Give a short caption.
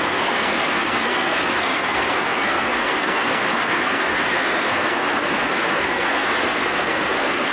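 Small waterfall spilling over stepped rock ledges.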